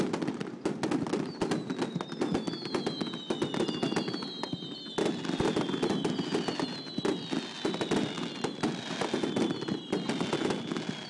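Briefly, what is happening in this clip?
Fireworks going off in a loud, dense, continuous crackle of bursts.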